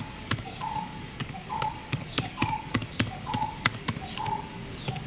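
Computer keyboard keys clicking irregularly as a password is typed. A faint short tone repeats about once a second behind it.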